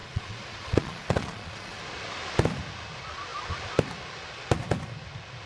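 Aerial firework shells bursting: about half a dozen sharp bangs at uneven intervals, each trailing off in a short low rumble.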